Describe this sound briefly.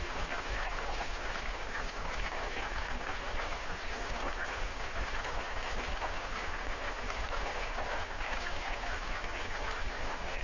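A steady running-water sound, like a flowing stream, over a steady low hum, with a fast, even pulse in loudness.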